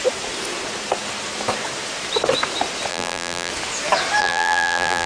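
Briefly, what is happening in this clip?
Chickens clucking in short calls.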